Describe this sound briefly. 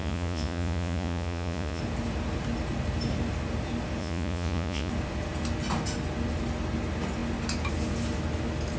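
Steady low hum of kitchen equipment, with a few faint clinks of a metal spoon against a small saucepan and a lacquer bowl as sauce is spooned out.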